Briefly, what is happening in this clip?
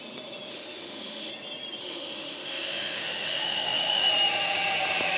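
Zipline trolley pulley running along a wire cable as a rider comes in.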